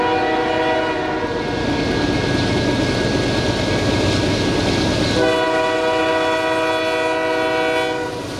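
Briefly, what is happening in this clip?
Union Pacific freight locomotive's air horn sounding a chord in long blasts as the train approaches and passes.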